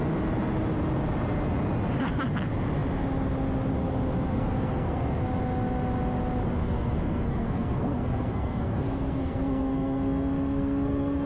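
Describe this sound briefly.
Inline-four sport-bike engine running at highway speed under a steady rush of wind.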